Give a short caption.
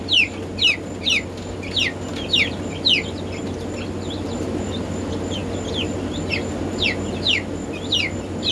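Black Marans chickens peeping.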